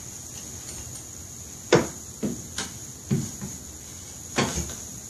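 A few scattered light knocks and clicks, like small objects being handled and set down, the first about two seconds in and the loudest, over a faint steady high-pitched whine.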